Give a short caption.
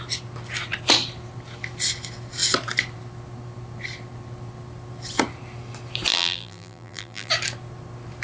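Paper booklets and cards being handled and set down: scattered light rustles and taps.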